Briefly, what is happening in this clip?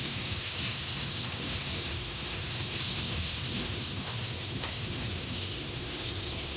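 Pieces of Olive Wagyu fillet steak sizzling steadily on a hot flat steel teppanyaki griddle, their fat and juices frying against the metal.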